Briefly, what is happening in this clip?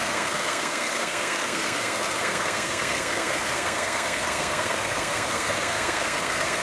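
Water rushing over a small weir in a shallow stream: a steady, even rush.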